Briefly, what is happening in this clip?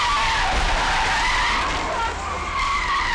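Car engine and road hum heard from inside a dashcam car.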